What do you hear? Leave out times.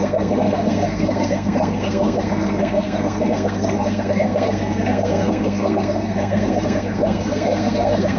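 Small aquarium sponge filter running: continuous bubbling and trickling of water, over a steady low hum.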